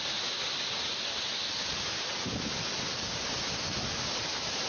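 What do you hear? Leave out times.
Waterfall pouring onto rocks into its plunge pool.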